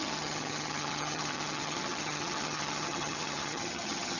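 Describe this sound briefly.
Seal Major 30cc side-valve four-cylinder model petrol engine running with a silencer fitted.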